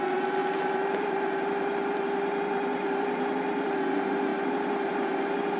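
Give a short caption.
Honda ST1100 motorcycle's V4 engine idling steadily while the bike is stopped, a constant hum that holds one pitch throughout.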